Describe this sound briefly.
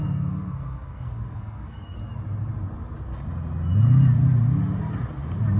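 Comp safari off-road car's engine revving in repeated bursts.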